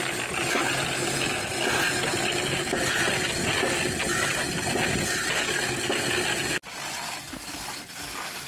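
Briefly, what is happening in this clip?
Manual chain hoist being hauled hand over hand to lift a stack of line-array speaker cabinets, its chain rattling continuously through the block.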